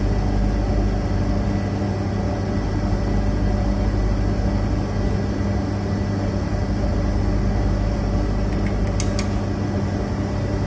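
Vacuum pump running with a steady hum and low drone while it pumps down the gauge test manifold. A few light clicks come about nine seconds in.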